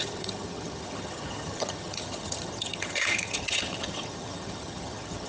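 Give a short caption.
An egg cracked on the rim of a glass bowl.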